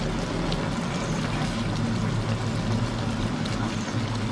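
Wok of stir-fried vegetables and beef cooking in its sauce over a burner: a steady sizzling, bubbling hiss with a low hum beneath it.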